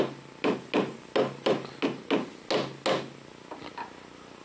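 A hammer tapping a steel milling vise on a lathe's milling attachment, about three sharp metallic taps a second, to seat it square against 1-2-3 blocks set off the chuck. The taps stop about three seconds in, with two faint ones after.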